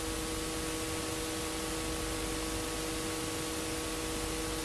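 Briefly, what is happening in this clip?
Steady hiss with a faint, constant hum of a few held tones: the empty sound track of a blank recording, with no programme sound.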